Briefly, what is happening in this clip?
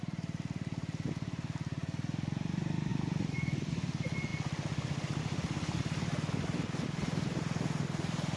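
A motor vehicle's engine running steadily as it moves through flood water.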